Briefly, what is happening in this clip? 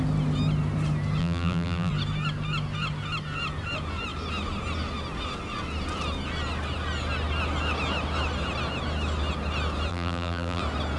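A flock of birds calling, with many short calls overlapping in a continuous chatter, over a steady low hum.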